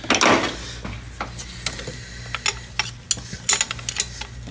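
Metal wrench clicking against a 13 mm injection pump mounting bolt as it is fitted on to loosen the bolt: one knock about half a second in, then a string of sharp, irregular clicks.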